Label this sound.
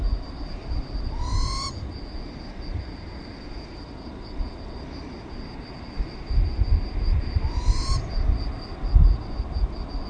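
owl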